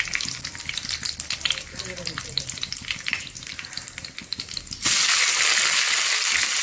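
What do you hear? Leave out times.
Curry leaves and seeds crackling and popping in hot oil in a wok.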